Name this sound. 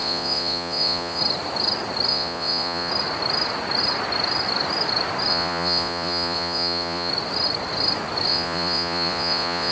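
cricket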